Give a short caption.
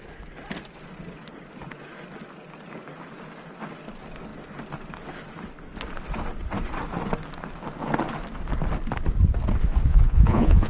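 Mountain bike ridden over a rough, rocky track, heard from a helmet camera. The tyres and frame rattle and knock over stones above a heavy low rumble.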